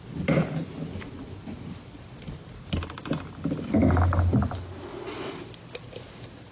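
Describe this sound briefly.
Metal parts of a 1951 Ford flathead fuel pump being handled and fitted by hand: scattered clicks and knocks.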